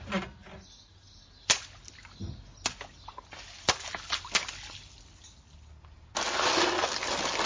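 Car tyre bursting water-filled balloons, several sharp pops a second or so apart. About six seconds in, a loud, continuous crinkling crunch begins as the tyre flattens aluminium foil trays.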